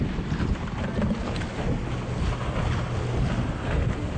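Wind buffeting the camera microphone: a low, uneven rumble.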